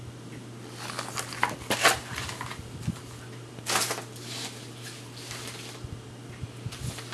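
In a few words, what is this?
paper handling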